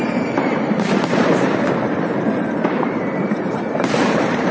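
Aerial firework shells bursting in the sky with several sharp bangs, a cluster of them about a second in, over a steady background noise.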